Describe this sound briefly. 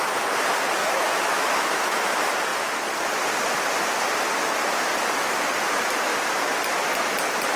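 Steady rush of a flowing stream.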